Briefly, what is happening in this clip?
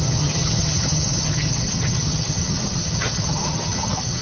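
A steady, high-pitched drone of insects runs throughout.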